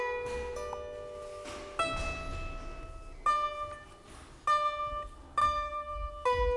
refrath, mohnweg, waldorfschule, musiktrakt
nachmittags in schulkorridor, spielen einer tischharfe, schritte und türen
soundmap nrw - social ambiences - sound in public spaces - in & outdoor nearfield recordings